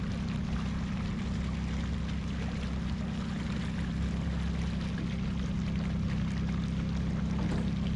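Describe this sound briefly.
40-horsepower outboard motor running steadily at low trolling speed, a constant low hum with water washing behind the boat.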